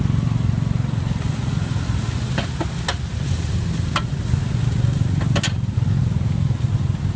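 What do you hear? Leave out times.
Yellow noodles sizzling as they fry in oil in a hot wok, steady throughout.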